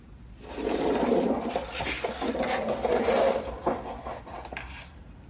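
Plastic marble-run track pieces being handled and fitted together: a scraping, rustling clatter for about three seconds, then a few separate clicks.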